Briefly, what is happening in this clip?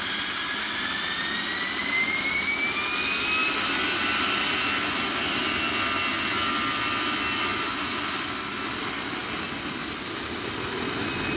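Airbus A320-214's CFM56 jet engines spooling up to take-off thrust.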